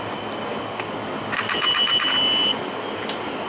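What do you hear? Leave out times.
Steady high-pitched insect drone of a tropical forest.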